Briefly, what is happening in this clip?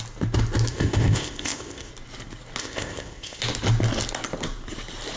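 Packing tape being peeled and torn off a cardboard box and the cardboard flaps being worked open: crackling tearing of tape and scraping of cardboard, with scattered sharp clicks.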